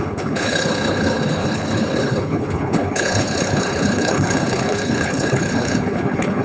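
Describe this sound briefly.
Common-rail diesel injector test bench running.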